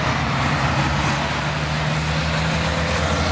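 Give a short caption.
A pack of racing trucks' big turbo-diesel engines passing at speed one after another, a loud steady engine drone.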